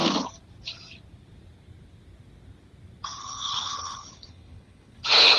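A sleeping man snoring in separate breaths. A rattling snore fades out just after the start, a short breath comes about a second in, a longer snore runs from about three to four and a half seconds, and the loudest, short snore comes near the end.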